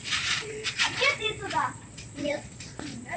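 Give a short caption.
Young girls' voices calling out faintly as they play on a small garden trampoline.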